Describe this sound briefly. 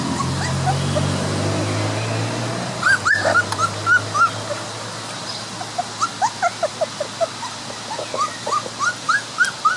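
Three-week-old Beauceron puppies whimpering and squeaking: many short, high cries, often in quick runs, while they jostle to nurse.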